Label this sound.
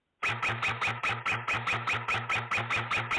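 airsoft gun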